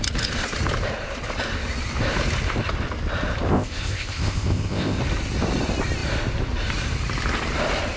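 Wind rushing over the microphone of a mountain biker's camera at riding speed, with a low rumble and a few sharp clicks in the first second.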